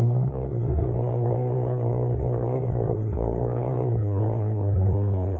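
Motorcycle engine running at a steady speed, its pitch dropping a little about four seconds in.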